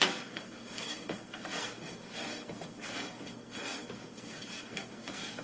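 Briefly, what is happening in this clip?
A slotted wooden 2x4 hand tool being levered along the flange of an aluminium aircraft wing rib, making irregular scraping and creaking strokes as it bends the flange past 90 degrees so it springs back square.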